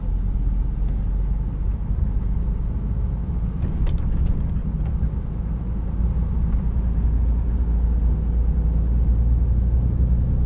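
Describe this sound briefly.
Scania S460 truck's 13-litre six-cylinder diesel engine running on the move, heard from inside the cab as a steady low drone with road noise.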